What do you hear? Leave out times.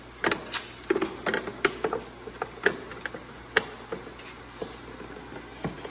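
Scattered light clicks, taps and knocks at irregular intervals, from hands handling plastic and metal parts in a snowmobile's engine bay, over a faint steady low hum.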